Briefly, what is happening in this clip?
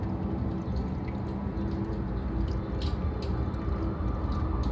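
Aquarium water trickling and bubbling over a steady low hum, with scattered small drip-like pops.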